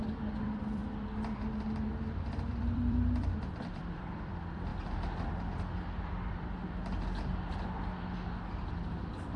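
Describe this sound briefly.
Alexander Dennis Enviro400 MMC double-decker bus heard from inside, its engine and drivetrain giving a low rumble with a steady humming tone. The pitch rises and falls as the bus speeds up and eases off in slow traffic.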